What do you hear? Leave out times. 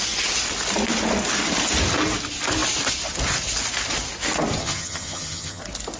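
Food-packing handling noise: plastic gloves, cling film and styrofoam trays rustling and crinkling in irregular bursts, with scattered clicks and knocks.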